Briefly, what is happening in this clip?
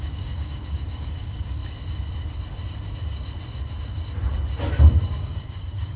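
Sesame seeds toasting in a dry non-stick frying pan.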